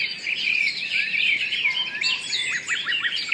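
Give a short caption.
Common nightingale singing varied phrases with fast runs of rapidly repeated notes, over a dawn chorus of other songbirds.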